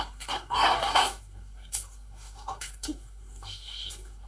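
People eating fried chicken at a table: wet chewing and mouth sounds with scattered small clicks and rustles as food and cutlery are handled, the busiest stretch about a second in.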